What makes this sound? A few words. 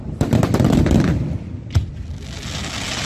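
fireworks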